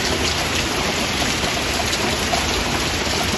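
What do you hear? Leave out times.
Steady heavy rain: a dense, even hiss with many separate drops ticking through it.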